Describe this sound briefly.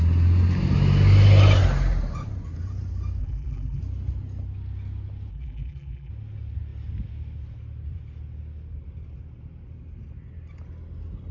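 A motor vehicle passing close by.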